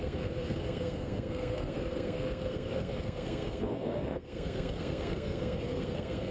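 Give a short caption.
Steady rush of wind buffeting a helmet-mounted camera microphone at downhill longboarding speed, mixed with the rolling roar of longboard wheels on asphalt, with two brief dips in the noise.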